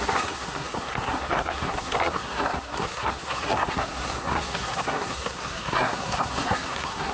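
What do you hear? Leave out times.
Wind buffeting a phone's microphone in uneven gusts on the open deck of a moving ferry, over the ferry's steady low rumble under way.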